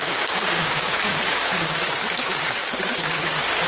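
Steady rain noise with scattered drop ticks. Beneath it a faint, low voice murmurs, masked by the rain, as subliminal affirmations are.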